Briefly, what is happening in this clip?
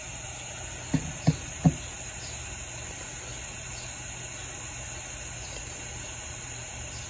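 Pliers and small tools knocking and tapping against a powder-paint jar and a wooden workbench while jig heads are dipped in paint powder.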